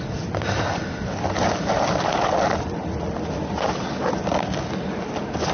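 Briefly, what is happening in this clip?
Rustling and scraping of canvas and cord as a rolled canvas swag is tied up, with scattered sharp clicks.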